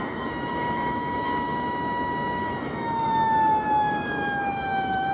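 Emergency vehicle siren wailing slowly: its pitch holds, then falls and climbs again near the end. It is heard from inside a moving vehicle over steady road noise.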